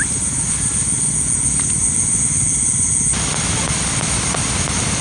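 Night insects trilling steadily at a high pitch. A little past halfway, a run of sharp, evenly spaced clicks starts, about three a second.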